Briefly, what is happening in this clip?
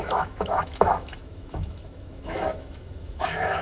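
Wooden spatula stirring a thick, saucy mix of shredded chicken, cream cheese and buffalo sauce in a nonstick skillet: irregular wet squelching strokes, with a few sharp taps of the spatula against the pan.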